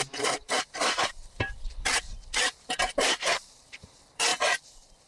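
Shovel scraping up loose dirt and cut grass in a run of short, quick scrapes that stop about five seconds in.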